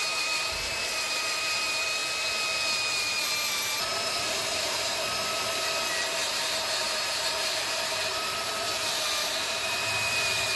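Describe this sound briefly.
Angle grinder with a wire wheel running steadily with a high whine as it scrubs rust off the differential housing's diff lock actuator mounting face.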